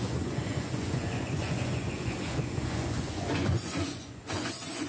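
Steady rumbling hiss of a gas stove burner under a wok of bamboo shoots being blanched, dipping briefly about four seconds in.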